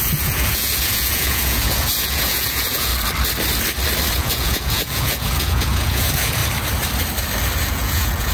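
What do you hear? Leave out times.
Aluminium foil rustling and crinkling as sheets are pulled off a roll and pressed around a large bundle, over a steady low rumble of wind on the microphone.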